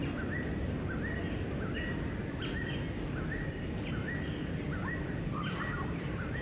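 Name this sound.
bird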